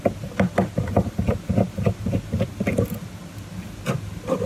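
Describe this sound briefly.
Light clicks and ticks of a precision screwdriver and small screws being worked out of a plastic camera zoom lens mount and handled.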